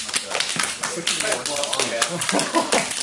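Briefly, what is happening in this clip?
Open hands slapping bare skin to pat competition tanning lotion onto a bodybuilder's body.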